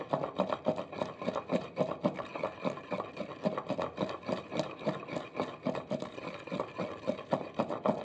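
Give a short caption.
Wooden pestle pounding and grinding wet chopped green chillies, garlic and coriander in a clay kunda mortar.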